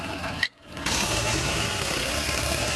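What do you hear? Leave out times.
Diesel tractor engine of a John Deere 5050 E working hard under load, straining to drive out of deep mud.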